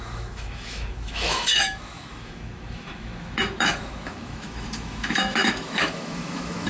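Metal clinks and taps as a large chain sprocket is fitted over a bicycle rear wheel's hub against the spokes, in a few scattered sharp knocks.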